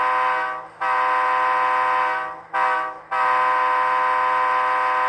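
HO-scale Atlas SD35's Tsunami 2 sound decoder playing a diesel locomotive air horn in the grade-crossing pattern through the model's speaker: the tail of a long blast, a second long blast, a short blast about two and a half seconds in, then a final long blast.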